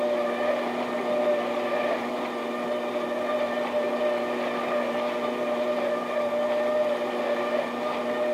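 Automated bread slicing and wrapping machinery running: a continuous machine hum with several steady tones over a rough mechanical noise, unchanging throughout.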